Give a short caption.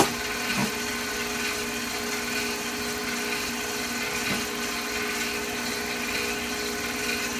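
Film projector running.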